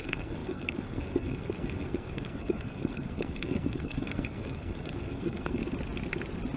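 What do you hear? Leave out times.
Underwater coral-reef ambience.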